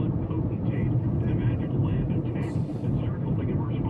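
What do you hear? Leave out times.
Steady road and engine rumble of a moving car, heard from inside the cabin, with faint, indistinct talk underneath.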